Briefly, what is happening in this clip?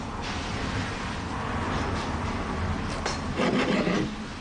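Serrated bread knife sawing through the crusted edge of a layered sandwich.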